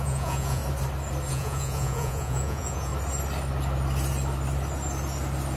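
Heavy diesel engine running steadily at a constant speed, a deep even drone.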